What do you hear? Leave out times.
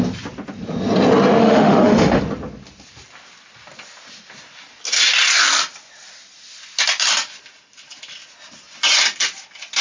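Masking tape being pulled off the roll and rubbed down by hand along a van's floor panel. Two longer rustling handling noises come first.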